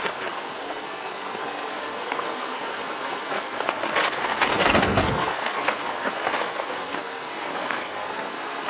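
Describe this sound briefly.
Wind rushing over the microphone of a motorcycle at road speed, with the motorcycle's engine faintly under it, its note slowly rising in pitch.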